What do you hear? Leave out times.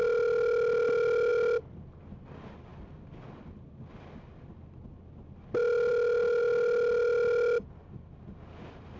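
Wind and rain batter the car throughout.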